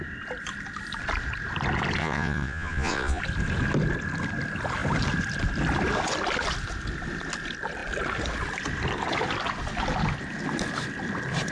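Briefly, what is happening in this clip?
Kayak paddling: a paddle swishing and splashing through the water in irregular strokes alongside a sit-on-top fishing kayak.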